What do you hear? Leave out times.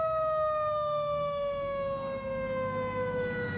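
Vehicle engine and street traffic noise.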